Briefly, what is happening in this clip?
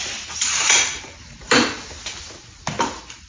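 Begode T4 electric unicycle's suspension being bounced under a rider: a few separate knocks.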